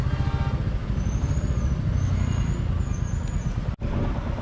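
Royal Enfield Classic 350's single-cylinder engine running at low road speed, its exhaust coming through as a fast, even low pulse under road and wind noise. The sound breaks off for an instant about four seconds in.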